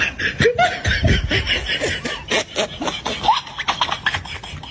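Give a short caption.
A person laughing hard in rapid, uneven bursts.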